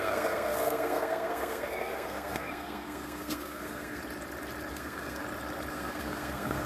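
Intex cartridge filter pump, the pool's recirculation pump, running with a steady electric hum that fades somewhat over the first few seconds.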